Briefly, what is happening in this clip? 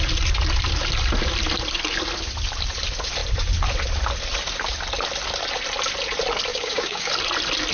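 Water running steadily, with a few sharp knocks and clatters.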